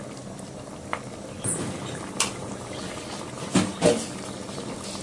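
Pot of oha soup simmering on the stove, a steady low bubbling, with a few short light knocks of utensils on the pan or plate.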